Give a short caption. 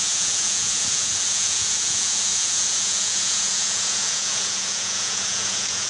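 Berényi S-800 seed cleaning machine running with barley.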